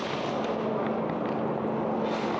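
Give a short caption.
A steady, loud rushing noise with a faint low hum.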